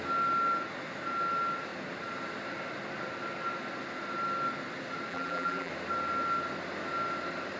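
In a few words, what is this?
backup alarm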